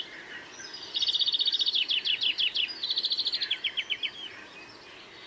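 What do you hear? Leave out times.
Small garden songbirds calling at a seed feeder.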